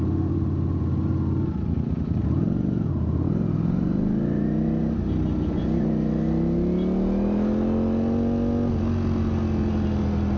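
Ducati Panigale V4 S's V4 engine pulling away from a near standstill. It runs low and steady for a couple of seconds, then climbs in pitch as the bike accelerates, drops back about eight and a half seconds in, and holds steady after that.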